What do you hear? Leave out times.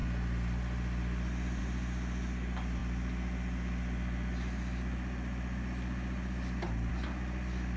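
2008 New Holland LB95B backhoe loader's diesel engine running steadily as the backhoe boom and bucket are worked.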